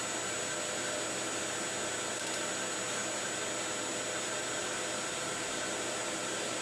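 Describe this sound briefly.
A JMT HBA330 automatic horizontal metal-cutting band saw with a 3 HP main drive running through an automatic cutting cycle.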